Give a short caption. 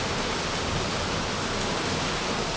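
Spa experience shower's large overhead rain head pouring water in a steady hiss of falling water, running its 'Caribbean rain' program.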